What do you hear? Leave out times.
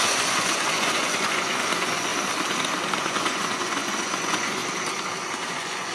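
Tri-ang model trains running on the layout's track.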